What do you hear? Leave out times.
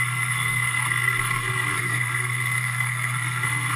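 Combine harvester running steadily while harvesting corn: a constant engine and machinery drone with a low hum and a steady high whine.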